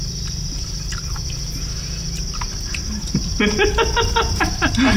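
Steady high chirring of night insects. About three and a half seconds in, a person breaks into a quick run of laughter.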